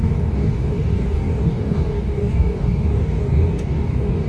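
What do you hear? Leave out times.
Cabin noise of an Airbus A340-500 taxiing, heard inside the cabin over the wing: a steady low rumble with a constant hum from its four Rolls-Royce Trent 500 engines at low taxi thrust.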